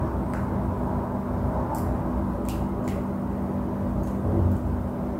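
Steady low hum with a few faint light clicks, as fingers pick foam off liquid gelatin and touch the plastic tubs.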